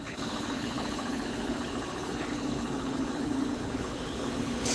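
Steady mechanical hum of a running motor. Near the end a loud rasping hiss starts suddenly.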